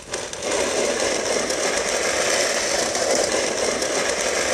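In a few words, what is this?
rustling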